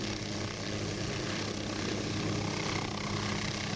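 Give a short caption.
Hughes 500C helicopter in flight, its turbine and rotor running steadily.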